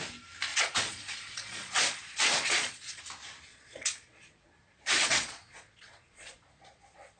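A pit bull mother and her newborn puppies nursing, with a string of short, irregular breathy noises from the dogs. The longest ones come about two and a half and five seconds in.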